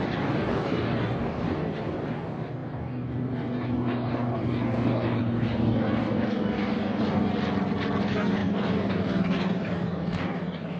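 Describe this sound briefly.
Radial piston engines of WWII naval warplanes flying past in a steady propeller drone.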